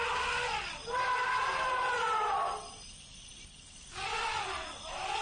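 Elephant calling: a series of high, wavering trumpet-like calls that rise and fall in pitch, breaking off for a second or so about halfway through before resuming.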